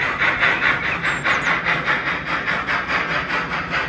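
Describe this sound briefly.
HO scale model steam freight train running by.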